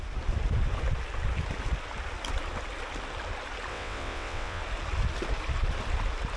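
Shallow, rocky river running over stones: a steady rushing hiss of flowing water, with an uneven low rumble of wind buffeting the microphone underneath.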